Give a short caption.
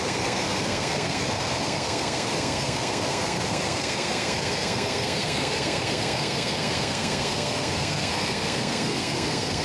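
Waterfall and creek water rushing steadily, an even hiss that does not change.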